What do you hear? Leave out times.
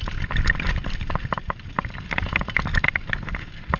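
Mountain bike descending a rough dirt trail, heard from the handlebars: continuous rattling and clattering of the bike and tyres over the bumpy ground, with a low rumble underneath.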